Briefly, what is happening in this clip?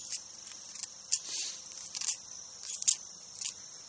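A knife cutting fresh corn kernels off the cob in quick downward strokes, each a short scraping rasp, with the kernels dropping into a cast-iron skillet of stew.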